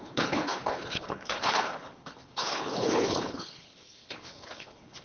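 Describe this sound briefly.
A hand truck carrying an air-conditioner condenser rolling and scraping on a concrete floor, with a run of loud clunks and scrapes as the unit is stood upright and the hand truck is worked out from under it.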